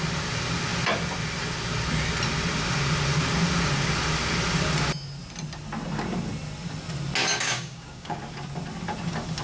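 A pneumatic shop tool hisses steadily for about five seconds, then cuts off sharply. A short, loud hiss follows about two seconds later, then light metal clicks and clinks of tools on the front suspension.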